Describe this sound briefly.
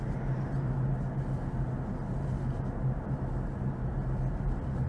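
Steady engine hum and tyre noise of a car being driven, heard inside its cabin, with a constant low drone.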